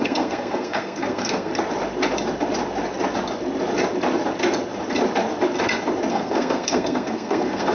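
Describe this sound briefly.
Beko WMB81445L washing machine's drum tumbling a load of wet clothes during the main wash, with a steady churning and many small clicks and knocks.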